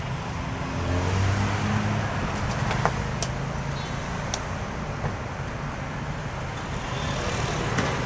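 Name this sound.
traffic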